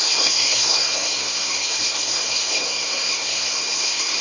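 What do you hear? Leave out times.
Axminster Trade AT406SS scroll saw running steadily, its blade cutting through a thin yew panel, with the workshop dust extractor running alongside.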